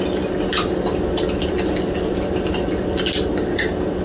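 Wire whisk stirring lemon curd in a glass bowl, the whisk tapping faintly against the glass: a handful of scattered light clicks, otherwise near silence.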